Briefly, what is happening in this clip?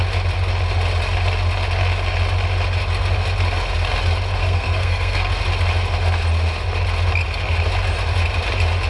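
Yerf Dog go-kart's small engine running as the kart drives over grass, heard from on board the kart, with a deep steady drone and rattle.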